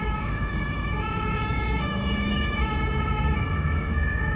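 German two-tone emergency vehicle siren, stepping back and forth between two pitches, over the low rumble of engines and traffic.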